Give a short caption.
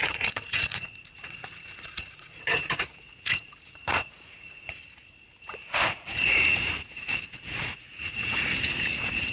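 Freshwater snail shells clicking and knocking against one another and the basket as a cluster of snails is scooped from shallow water, in a few separate clicks.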